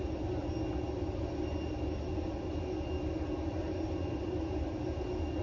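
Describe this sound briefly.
Steady airliner cabin noise aboard an Airbus A320: a constant rumble and hum with a faint high whine.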